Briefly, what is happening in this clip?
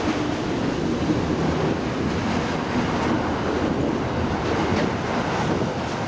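Freight train wagons rolling past on the rails with a steady rumble and wheel noise, as the last of the train goes by.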